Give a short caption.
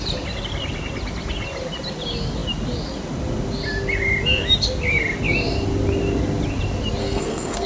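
Several birds singing and calling faintly.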